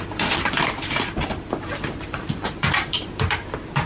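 Paper banknotes and plastic binder pockets rustling as cash is handled. Then a run of sharp clicks from a desk calculator's round plastic keys being pressed, clustered near the end.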